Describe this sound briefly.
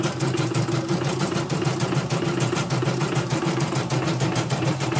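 Computerized embroidery machine stitching a design.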